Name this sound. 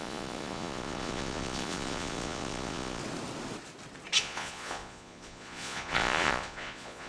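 wind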